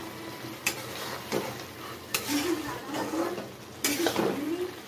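Steel ladle stirring and scraping a thick cabbage and potato curry in a kadai, with several sharp clinks of the ladle against the pan. A faint sizzle of the simmering curry runs underneath.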